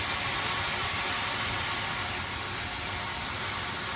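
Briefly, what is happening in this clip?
Garden hose spray wand hissing as it showers water onto a rain-collection bucket's lid and landscape-fabric mosquito cover.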